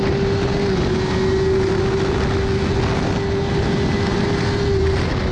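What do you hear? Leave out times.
Sportbike engine heard from the rider's onboard camera at extreme speed, around 240 km/h in sixth gear, under a heavy rush of wind.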